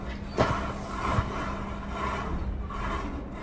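Chain of standing matchsticks burning, the match heads catching one after another with repeated hissing flares, and a sharp crack a little under half a second in.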